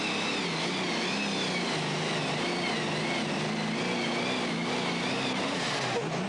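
Modified pulling tractor's engine running flat out under load as it drags the sled. Its pitch wavers up and down, with a high whine riding over it. About six seconds in, the note drops and the whine glides downward as the engine winds down.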